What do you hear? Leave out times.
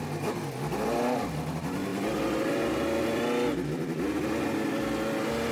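Big-block V8 of a 1978 Ford F-250 prerunner, a 575 cubic-inch engine, idling with an uneven, lumpy beat and rising and falling in pitch as it is blipped and the truck pulls out.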